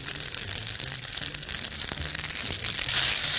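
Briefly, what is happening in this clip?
Spaghetti sizzling in a hot non-stick frying pan with a little ghee as grated cheese goes on and the pasta is tossed with tongs.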